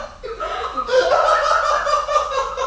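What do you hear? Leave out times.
Laughter in four long fits, pulsing and pitched like a single voice rather than a crowd.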